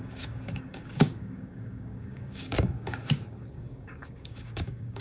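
Glossy oracle cards being flipped through by hand, one card moved to the back of the deck at a time: a scattering of light card clicks and taps at irregular intervals.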